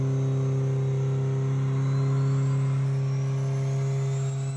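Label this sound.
car engine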